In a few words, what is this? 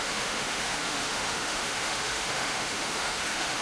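rain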